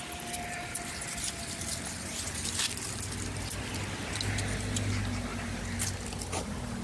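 A car engine running close by, a steady low hum that gets louder about halfway through, with scattered light clicks.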